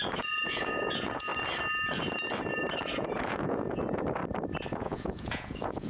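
Metal bell in a swinging yoke on top of a post being rung over and over, its clapper striking about twice a second with a ringing tone that carries between strokes. The ringing is fullest in the first half and thins out later, over steady outdoor noise.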